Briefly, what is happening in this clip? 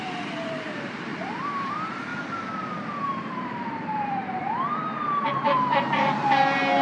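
Fire engine siren wailing as the apparatus approaches, growing louder: each cycle rises quickly in pitch.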